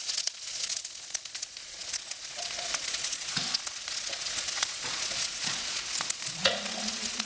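Diced onions, bell peppers and trumpet mushrooms dropped into hot oil in a cast-iron skillet: a sudden loud sizzle that settles into steady frying with crackles. There is a sharp knock near the end.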